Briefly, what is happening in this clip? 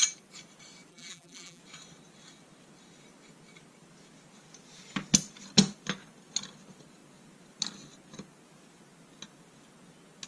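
Flat steel bar pieces handled and laid against each other on a workbench.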